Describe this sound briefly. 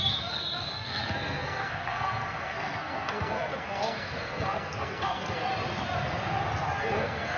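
Volleyball game in a large indoor gym: steady chatter and calls from players and spectators.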